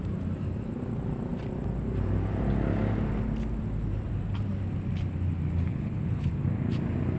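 Steady low rumble of distant city traffic, with a few faint clicks over it.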